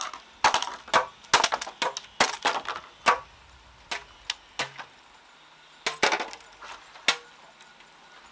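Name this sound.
knocking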